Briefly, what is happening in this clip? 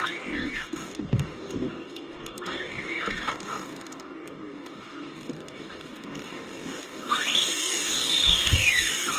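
Spinning reel on a light jigging rod working against a hooked fish.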